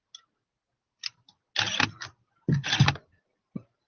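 Camera shutter firing as stop-motion frames are taken: a faint tick, then a few short bursts of clicking, the loudest about two and three seconds in.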